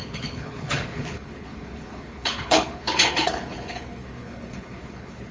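Metal ladle clinking and clattering against an aluminium stockpot and bowl while broth is ladled out. There are a few sharp knocks, the loudest cluster about midway with brief metallic ringing, over a steady low kitchen hum.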